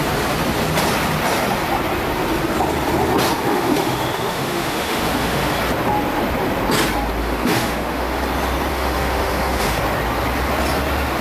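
Hong Kong double-decker electric tram rolling along street track: a steady rumble of wheels on rail, with a few sharp clicks over the rail joints and a faint high wheel squeal.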